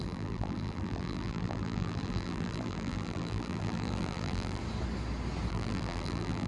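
Steady low rumble of city street traffic, with faint short ticks at a regular pace.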